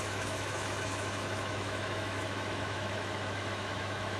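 Water poured into a wok of cooking shrimp during the first couple of seconds, then the liquid simmering, over a steady low machine hum.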